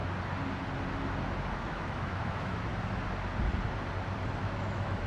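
Steady, even hum of distant road traffic.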